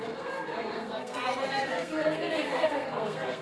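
Several groups of people talking at once: indistinct, overlapping chatter.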